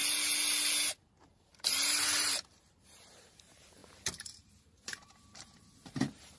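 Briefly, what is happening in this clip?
Cordless drill with a socket extension backing out mirror mounting bolts in bursts.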